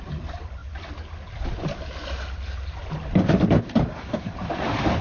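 Sea water sloshing against the hull of a small drifting boat, with wind rumbling on the microphone; a louder, choppy stretch of sloshing and knocks comes for about a second a little past the middle.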